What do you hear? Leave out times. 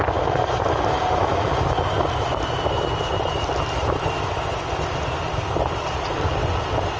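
Steady drone of a vehicle travelling along a road, engine and tyre noise, swelling louder several times.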